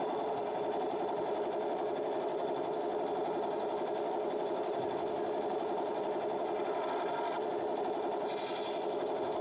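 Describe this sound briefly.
Radio-controlled scale semi truck running with a steady, fast buzzing whirr.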